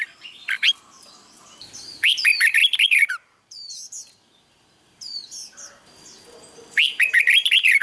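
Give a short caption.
Red-whiskered bulbul singing.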